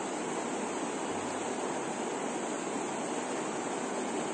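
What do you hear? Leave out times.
Small waterfall pouring over a wide rock ledge into a pool: a steady, even rush of water.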